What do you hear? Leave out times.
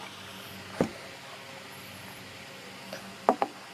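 Tableware clinking.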